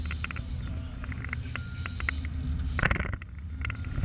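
Boat engine running steadily, with scattered sharp clicks over it and a brief loud rush of noise about three seconds in.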